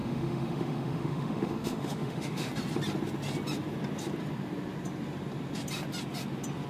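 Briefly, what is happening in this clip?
Isuzu NPR 4WD truck driving down a rough dirt track: a steady engine drone, with frequent sharp clicks and rattles throughout.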